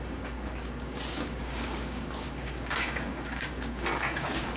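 A person eating: quiet chewing of a mouthful of food, with a few short, faint crackles and clicks about three and four seconds in.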